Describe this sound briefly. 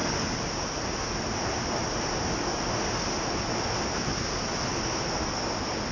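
Snowmobile running steadily at speed over snow, its engine drone faint under heavy wind rush on the camera microphone.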